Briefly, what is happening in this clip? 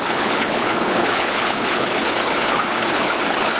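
Diesel engine of a heavy tracked land-clearing machine with a hydraulic boom, running steadily and loudly.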